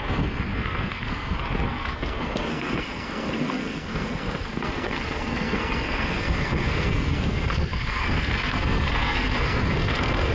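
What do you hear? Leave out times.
Santa Cruz Megatower enduro mountain bike descending a rough trail fast: tyres running over dirt and stones, and the bike rattling with a steady stream of small knocks. Wind rushes continuously over the action-camera microphone.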